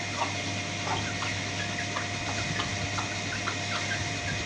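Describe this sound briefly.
Aseel hen and chicks foraging, with many short calls scattered throughout over a steady low hum.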